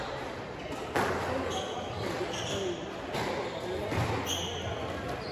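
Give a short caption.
Squash rally.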